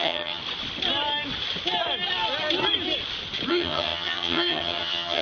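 Dragon boat crew paddling: paddles splashing through the water, with several voices calling out over the splashing.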